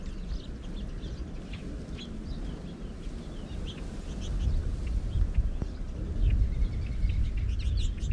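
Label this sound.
songbird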